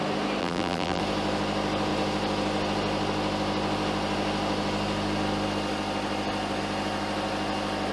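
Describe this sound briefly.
Narrowboat's diesel engine running steadily at low cruising revs while the boat motors along the canal, a low, even drone.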